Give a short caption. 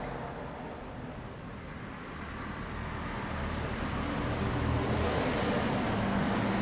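A vehicle passing by.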